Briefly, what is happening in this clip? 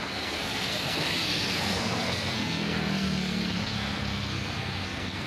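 Steady rain falling during a sunshine shower, with a motor vehicle passing on the wet road.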